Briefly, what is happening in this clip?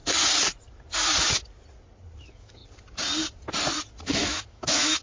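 Nails being driven through siding panels into the shed's wooden frame.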